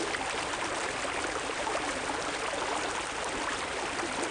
Small river flowing into the Tevere river. Recorded in Città di Castello, Umbria, Italy. Hope you'll like it.
waterfall, flow, small, river, water, stream